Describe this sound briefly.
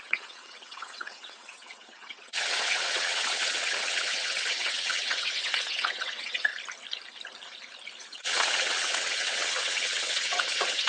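Breaded wild hog steaks deep frying in hot peanut oil.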